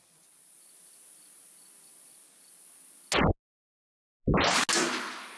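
Two loud blasts from a Saiga 410 semi-automatic shotgun about a second apart, with a moment of dead silence between them. The second rings out in a long fading echo.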